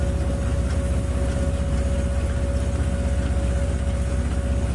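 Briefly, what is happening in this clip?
Tractor engine running steadily at an even speed, heard from the trailer it is towing over a dirt road.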